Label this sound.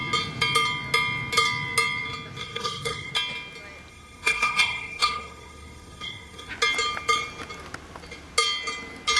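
cowbell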